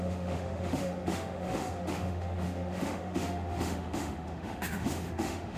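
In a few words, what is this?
freight train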